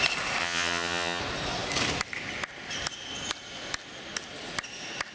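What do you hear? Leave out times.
Table tennis balls clicking off bats and tables in a large hall with several matches in play, over a background of voices and play from the other tables.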